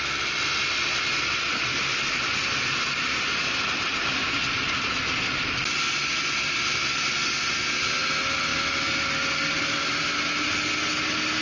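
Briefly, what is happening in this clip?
Polaris Trail Blazer ATV engine running at a steady trail speed while riding, its note rising and falling gently with the throttle over a steady rushing noise.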